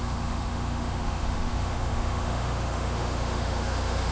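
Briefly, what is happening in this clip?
Engine of a small ride-on double-drum asphalt roller running steadily.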